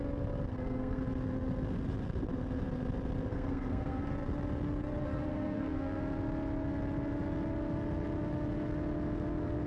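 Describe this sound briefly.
Sportbike engine pulling hard in sixth gear at high speed, its note climbing slowly and steadily as the bike accelerates, with wind noise rumbling on the microphone.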